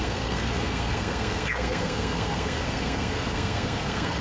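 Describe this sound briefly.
A bus running.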